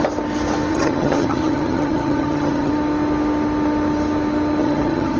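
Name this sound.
machine hum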